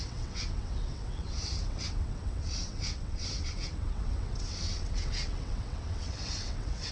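A karate practitioner's short, sharp breath exhalations, about a dozen at uneven intervals as the techniques of the kata are performed, over a steady low rumble.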